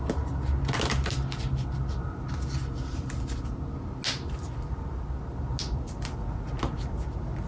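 Tarot cards being shuffled and drawn from the deck, heard as soft scattered card flicks with one sharp snap about halfway through.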